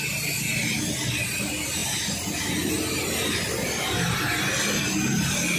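Gravity-feed paint spray gun hissing steadily as it sprays clear coat, with a low uneven rumble underneath.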